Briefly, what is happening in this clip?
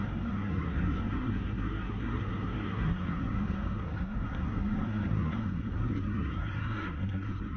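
Hatchback race car's engine running hard at high revs, heard from inside the stripped cabin; its pitch dips and climbs again a few times as the driver lifts and changes gear.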